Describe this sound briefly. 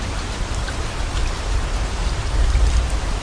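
Steady rain.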